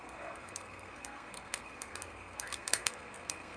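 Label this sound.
fire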